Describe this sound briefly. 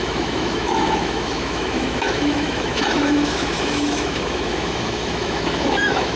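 John Deere 310SL backhoe loader's diesel engine running steadily while its backhoe arm is worked, with several sharp knocks scattered through.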